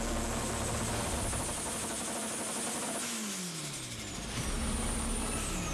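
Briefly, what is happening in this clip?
Engine of a turbocharged EK Honda Civic drag car held at steady revs with a high turbo whistle over it.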